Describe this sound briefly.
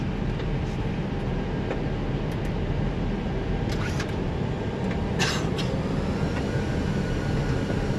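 Airbus A319 cockpit.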